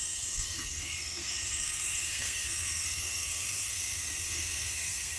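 DIY CNC foamboard needle cutter running: its small motor spins the flywheel that drives the cutting needle up and down, making a steady high-pitched buzz while the machine cuts foam board.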